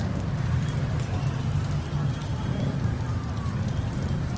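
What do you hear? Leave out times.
Heavy rain falling on a wet street, a steady hiss with many close drop hits over a constant low rumble.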